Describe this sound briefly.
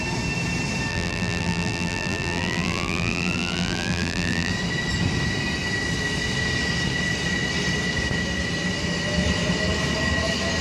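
Bombardier M7A electric multiple-unit train pulling out: a steady rolling rumble.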